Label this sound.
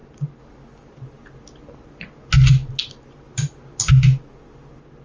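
keyboard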